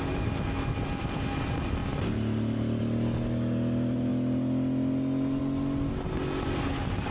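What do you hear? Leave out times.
Motorcycle riding at highway speed: loud wind rush over the microphone with the engine's steady hum beneath.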